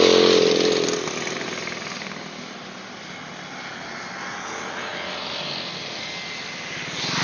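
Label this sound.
vehicle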